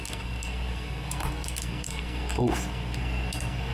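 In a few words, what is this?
keyboard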